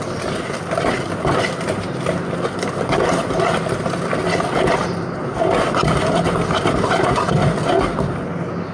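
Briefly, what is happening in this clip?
Wire whisk beating carrot cake batter in a bowl as the flour is mixed in: a fast, continuous run of scraping clicks with a couple of short pauses.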